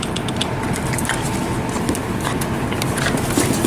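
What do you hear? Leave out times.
Cavapoo puppies scuffling and playing on a tile floor among toys.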